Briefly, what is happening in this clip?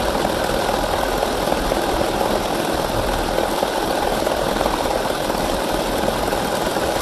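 Bernina sewing machine running at a steady speed, stitching through coiled cotton clothesline rope to build up the wall of a rope bowl.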